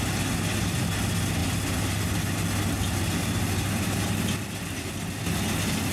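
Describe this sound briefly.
Massey Ferguson 310 combine harvester running steadily while harvesting: a constant engine hum under the noise of the header and threshing machinery.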